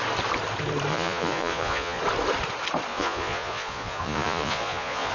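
Water lapping and splashing around a wooden canoe, with wind on the microphone and scattered small knocks and splashes.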